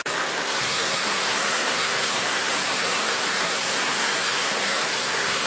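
Shallow waterfall cascading over stepped sandstone ledges: a steady, even rush of water.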